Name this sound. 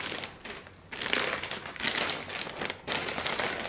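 plastic bag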